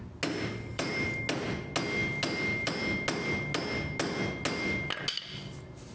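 A hammer striking a wrench on a stuck Hydro-Gear transmission drain plug, about a dozen blows at roughly two a second with metal ringing between them, ending in a few quick taps. The blows are meant to shock the seized plug loose.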